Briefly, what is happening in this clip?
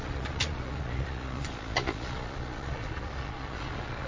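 Steady low rumble of a Mercedes-Benz Actros truck's diesel engine and tyre noise heard inside the cab, with a few short sharp clicks or rattles.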